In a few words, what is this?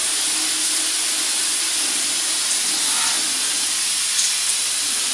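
pressure sprayer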